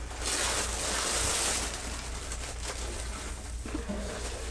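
Tissue paper rustling and crinkling as it is pulled open by hand, loudest for about a second and a half starting about half a second in, then softer handling noise.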